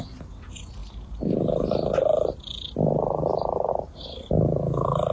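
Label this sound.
cat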